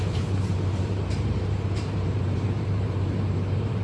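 Steady low room hum, with a few faint clicks from a laptop keyboard or trackpad.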